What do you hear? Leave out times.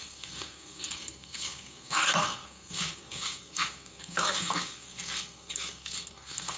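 Metal spoon scraping and knocking against a pan, stirring a thick pickle paste, in a run of short irregular strokes.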